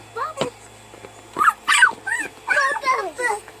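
Young children squealing and chattering excitedly in high, wordless bursts, several short calls in quick succession.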